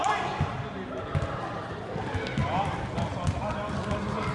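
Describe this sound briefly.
Soccer balls being dribbled and kicked across a wooden gym floor, many short thuds in quick succession, with children's voices calling out over them.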